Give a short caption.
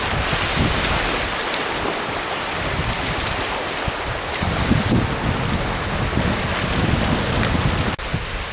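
Wind gusting against the microphone over a steady hiss of sea washing on the rocky shore.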